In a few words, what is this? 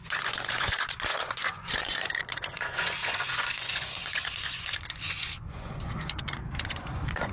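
scraping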